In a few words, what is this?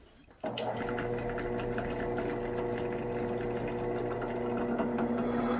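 drill press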